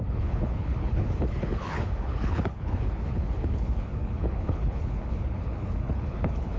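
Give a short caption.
Steady rumble and wind noise of a moving road vehicle.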